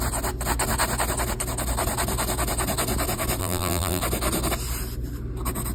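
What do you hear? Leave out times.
Mechanical pencil lead scratching across paper in rapid back-and-forth hatching strokes, drawn with the side of the lead.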